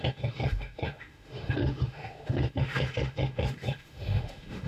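A sow and her newborn piglets grunting and squealing in a quick, irregular run of short calls while the litter suckles.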